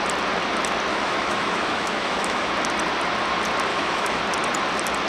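Steady, even outdoor hiss, with many faint, very short high ticks scattered through it.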